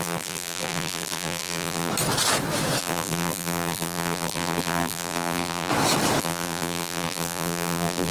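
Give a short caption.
Metal tongs clicking and tapping against a flat metal griddle as hotteok (sweet pancakes) are turned and moved, in irregular sharp clicks that come in quick clusters.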